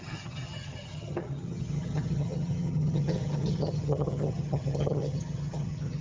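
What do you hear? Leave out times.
Rock-crawler buggy's engine running at low revs as it crawls over boulders.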